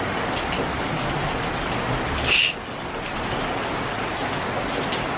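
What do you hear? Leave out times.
Steady heavy rain with water dripping off a corrugated metal roof edge, many small drip ticks scattered through the hiss.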